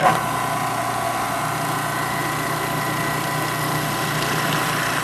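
A few clicks, then a countertop food processor's motor starts under half a second in and runs steadily, mixing masa harina, lard and water into tamale-pie crust dough.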